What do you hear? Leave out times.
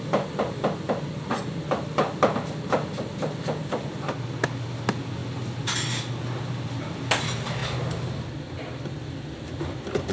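Gloved hands tossing and mixing a pile of shredded cabbage, onion and carrot in a plastic basket, giving runs of quick rustling clicks and knocks, over a steady kitchen machine hum.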